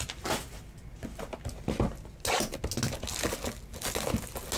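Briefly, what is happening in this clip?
Plastic shrink wrap and foil trading-card packs crinkling and tearing as they are handled and pulled open by hand, with many irregular sharp crackles.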